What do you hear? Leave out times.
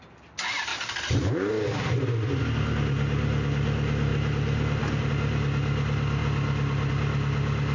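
Ferrari 360's V8 starting.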